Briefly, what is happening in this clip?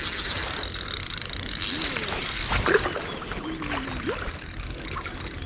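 Ultralight spinning reel being cranked to bring in a hooked fish, its gears whirring in stretches, with scattered sharp clicks.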